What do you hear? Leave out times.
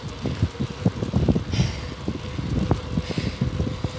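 Wind buffeting the microphone of a phone carried on a moving bicycle.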